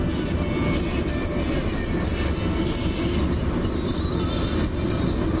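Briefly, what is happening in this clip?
Road and engine noise inside a moving car's cabin: a steady low rumble with tyre hiss.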